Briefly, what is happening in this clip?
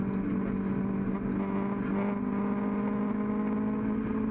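Mk1 Toyota MR2 race car's mid-mounted four-cylinder engine heard from inside the cockpit, running hard under full throttle. Its pitch climbs steadily.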